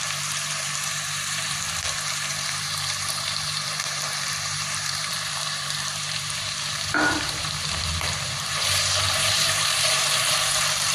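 Sliced shallots, garlic and onion sizzling steadily in hot oil in a wok, with a few light clicks. Near the end the sizzle grows louder as a spatula stirs the pan.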